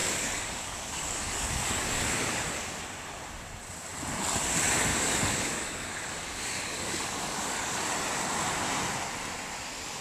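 Sea waves breaking and washing up the shore, the surf swelling and ebbing every few seconds, with wind buffeting the microphone.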